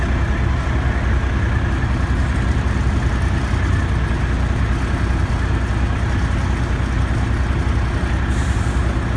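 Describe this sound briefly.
Heavy diesel truck engines idling with a steady low drone.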